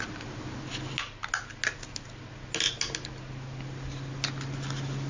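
Plastic Play-Doh tubs and lids being handled and pried open: a few sharp plastic clicks and taps, the loudest about a second in, over a low steady hum.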